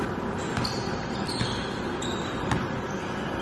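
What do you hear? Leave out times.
Basketball bouncing on a hardwood-style gym floor, with a few sharp impacts and short, high sneaker squeaks over a steady gym din.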